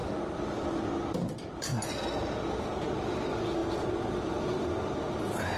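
Two sharp metallic clanks about a second and a half and one and a half seconds in, the second with a short ring, as the steel hooks of a ratchet strap knock about while it is untangled. A steady background hum runs underneath, and a brief rustle comes near the end.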